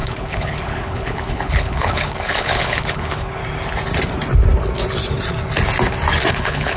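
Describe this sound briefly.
Thin wrapping rustling and crinkling as a small boxed device is pulled out of a cardboard packaging insert, with a few light knocks and taps of the box against the cardboard.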